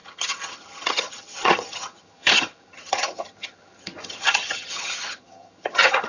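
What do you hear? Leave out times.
Cardstock tags being shuffled, slid and stacked by hand, rustling in short bursts.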